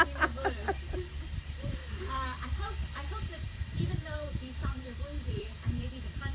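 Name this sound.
laughter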